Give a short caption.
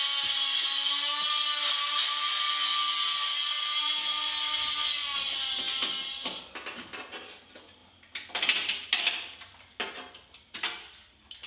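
Dremel rotary tool grinding metal.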